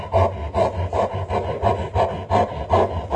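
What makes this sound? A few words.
dog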